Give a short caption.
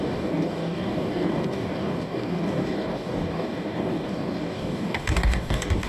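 Fast typing on a computer keyboard.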